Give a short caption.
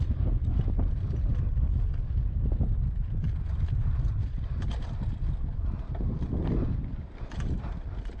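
Mountain bike ridden down a rough woodland trail, heard from the rider's helmet camera: wind rumbling on the microphone, tyres running over dirt and rocks, and the bike rattling with many small knocks and clicks.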